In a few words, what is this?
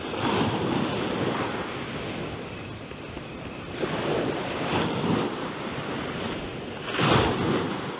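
ocean waves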